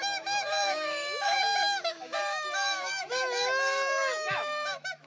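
Several children shouting and shrieking at once, high-pitched overlapping voices that fade out near the end.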